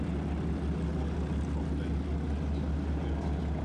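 Steady drone of the 1918 de Havilland DH-9 biplane's single piston engine and propeller in flight.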